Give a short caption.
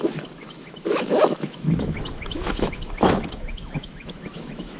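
Fishing tackle being handled in a kayak: scattered clicks and knocks.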